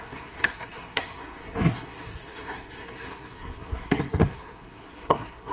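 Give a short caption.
Plastic clicks, taps and rubbing as screw-on antennas are twisted onto a Wi-Fi modem's plastic case and the modem is handled, in irregular single knocks.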